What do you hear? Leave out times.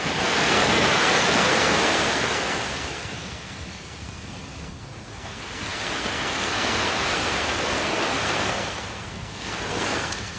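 Waves breaking on a sandy beach: two long surges of surf wash in and ebb away.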